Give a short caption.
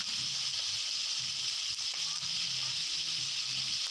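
Pieces of eel deep-frying in hot oil in a wok: a steady, loud sizzle with a few faint pops.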